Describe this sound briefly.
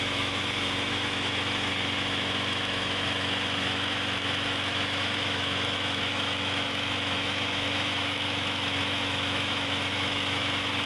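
Briggs & Stratton 675 Series single-cylinder engine on a Troy-Bilt 21-inch push mower, running steadily at speed. The note holds even with no surging, and the carburetor has just been cleaned.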